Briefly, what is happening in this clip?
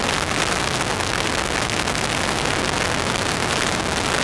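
Steady, loud rush of wind and road noise on the microphone in the open cockpit of a Kawasaki ZX-10R-engined MK Indy R driven at speed on track, with the engine sound mixed into the hiss.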